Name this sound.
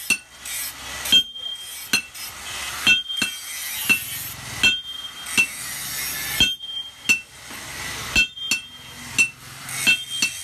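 hammer on anvil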